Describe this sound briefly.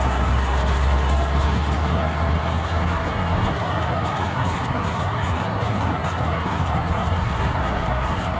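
A tractor-drawn sugar beet harvester and diesel beet trucks running steadily in the field, with a thin steady whine.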